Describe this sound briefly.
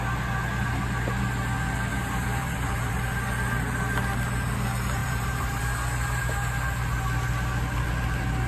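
Motorized 00 scale model Garratt locomotive running on the track, its large motor, chain drive and gearboxes making a steady whirring hum with a thin high whine. It is kind of noisy because of the chain drive.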